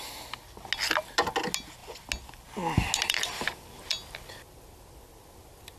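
A run of sharp clicks and clinks, like gear being handled on a boat deck, with a dull thud about two and a half seconds in. After that only a low, steady background hum remains.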